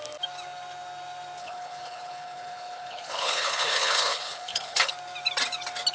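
A commercial kitchen pre-rinse spray faucet sprays water for about a second into a metal colander in a stainless-steel sink. This is followed by a few sharp metallic knocks and rattles in the sink.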